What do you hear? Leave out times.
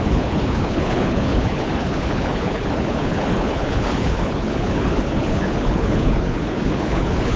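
Rough surf with wind rumbling on the microphone.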